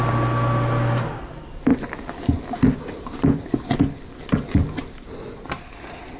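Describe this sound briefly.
Thick grain mash being stirred by hand in a plastic cooler mash tun, the paddle knocking and squelching irregularly.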